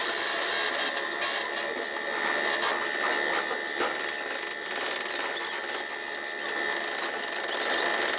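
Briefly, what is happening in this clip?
Construction work noise.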